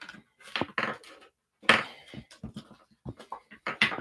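Handling noise from unboxing: hands scraping and tapping on a plastic packaging tray and pulling the earbud case out of it, a run of irregular short rustles and knocks.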